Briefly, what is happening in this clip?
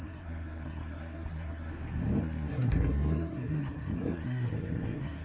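Car engine idling, heard from inside a BMW E36's cabin.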